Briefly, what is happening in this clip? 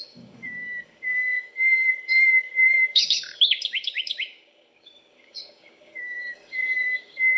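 Common nightingale singing: three phrases, each a run of repeated clear whistled notes that grow louder. The first two end in a fast run of falling notes and the last in a harsh buzzing rattle.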